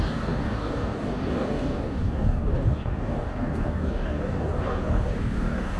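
Outdoor ambience: a steady low rumble with a few faint short high chirps.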